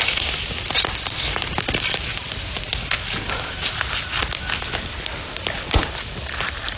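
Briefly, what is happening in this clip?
Small wood fire crackling and popping in a metal fire pan, with eggs roasting in the embers.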